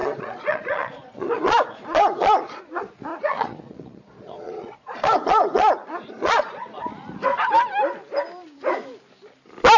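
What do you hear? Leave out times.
Several dogs barking behind wire fences, many short barks overlapping on and off.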